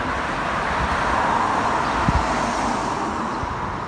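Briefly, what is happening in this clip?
Road traffic passing.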